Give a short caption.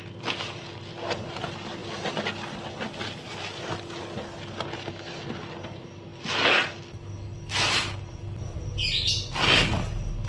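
Soap-soaked sponge squeezed and squished in a sink of suds, giving repeated wet squelches, with birds chirping now and then.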